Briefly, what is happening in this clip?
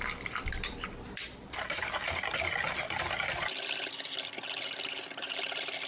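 Baking ingredients being added to a stainless-steel mixing bowl with a wire whisk in it.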